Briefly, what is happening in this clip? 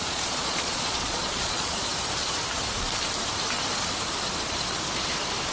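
Steady rain falling, with scattered sharp drips ticking over the even patter.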